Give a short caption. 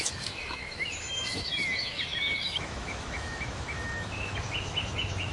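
Outdoor ambience of songbirds chirping over a steady low background noise.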